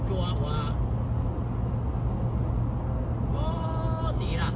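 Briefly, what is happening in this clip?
Steady road noise of a car driving at highway speed, heard from inside the cabin: an even low drone with tyre hiss.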